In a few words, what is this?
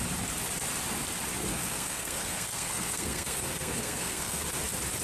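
rain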